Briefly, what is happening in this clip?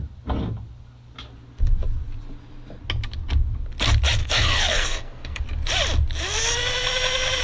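Cordless drill/driver backing out the fasteners from a diesel air heater's mounting plate during disassembly.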